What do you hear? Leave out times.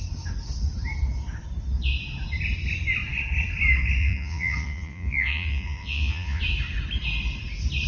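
Wild birds singing in the forest canopy.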